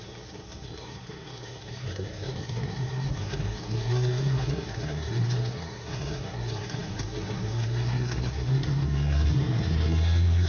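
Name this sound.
water flow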